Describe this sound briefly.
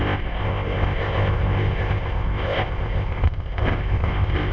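Dirt bike engine running under way, its pitch rising and falling with throttle and gear changes. Heavy wind rumble on the microphone throughout.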